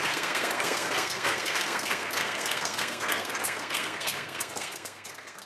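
Audience applauding, a dense, even clapping that thins out over the last second or so and then cuts off abruptly.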